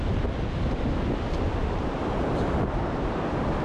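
Strong wind buffeting the microphone, over the steady wash of sea surf breaking on the beach.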